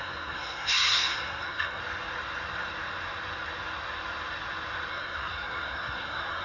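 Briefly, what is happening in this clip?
Model diesel locomotives' onboard sound decoders playing a steady diesel engine sound through small speakers as the units creep slowly along.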